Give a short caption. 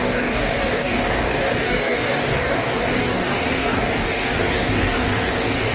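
Steady machine-shop background noise.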